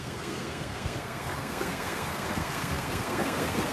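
Sea water rushing along a sailboat's hull and churning in its foaming wake in rough, breaking seas: a steady hiss, mixed with wind on the microphone.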